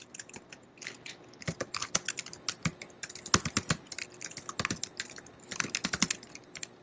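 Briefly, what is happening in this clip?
Typing on a computer keyboard.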